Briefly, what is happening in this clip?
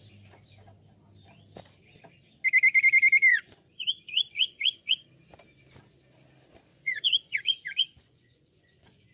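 Common iora (cipoh) singing.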